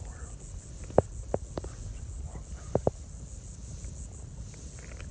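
Insects chirping in a steady, high, pulsing chorus, with a few sharp clicks or snaps: the loudest about a second in, another shortly after, and a close pair just over two and a half seconds in.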